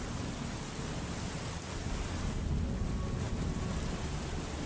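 Steady heavy rain with a low thunder rumble that swells about two seconds in.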